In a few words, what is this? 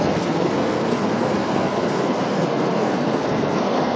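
floodwater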